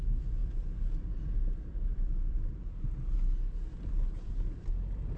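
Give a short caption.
A car's engine and road rumble heard while driving, a steady deep drone with a few faint clicks.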